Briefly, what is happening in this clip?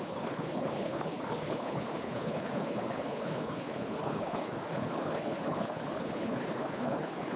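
Steady rush of water pouring into a canal lock chamber through its sluices as the lock fills.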